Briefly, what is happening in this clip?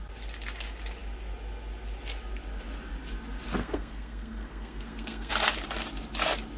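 A metal fork clicks and scrapes against a ceramic bowl in quick, irregular strokes while mashing avocado.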